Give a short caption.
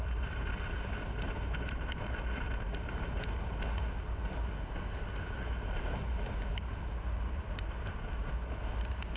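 Motorcycle ride on wet city streets: wind rumbling on the microphone over the engine running and the tyres on the wet road.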